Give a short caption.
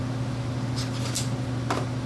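Steady low electrical hum, with a few faint light clicks scattered through it.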